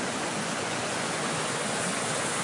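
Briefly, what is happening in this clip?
Muddy rainwater running in a normally dry rambla, rushing steadily over stones and small drops.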